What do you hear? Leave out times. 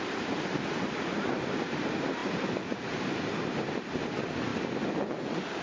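Heavy surf from a hurricane swell breaking onto the beach: a steady, even rush of whitewater with no single crash standing out.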